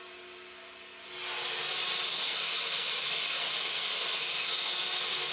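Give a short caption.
Makita RP2301FC router mounted under a router table, switched on with a click and spinning up to speed.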